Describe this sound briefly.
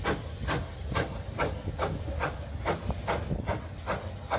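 Caledonian Railway 0-6-0 No. 828 steam locomotive starting away.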